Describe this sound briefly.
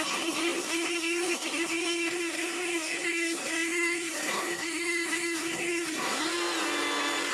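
Petrol brush cutter running at high revs while cutting dense overgrown grass. Its pitch sags and recovers several times under load.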